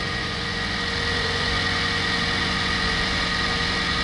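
Car engine running steadily at idle just after being started, with a steady high whine over it.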